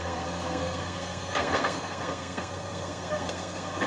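Tata Hitachi 200 Super Plus excavator's diesel engine running steadily while the machine digs, with a quick cluster of sharp clanks about one and a half seconds in and another clank near the end.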